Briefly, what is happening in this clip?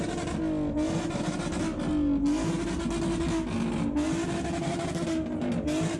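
A tuned car engine revved hard and held high.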